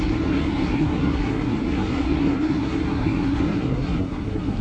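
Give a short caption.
Ro-Ro ferry MV Earl Thorfinn's engines and propellers running steadily under load as she berths, a constant deep hum over a low rumble. Wind buffets the microphone throughout.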